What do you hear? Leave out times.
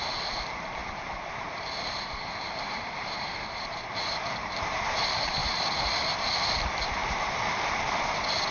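Bicycle being ridden over rough off-road ground: a steady noise of tyres and the bike rolling.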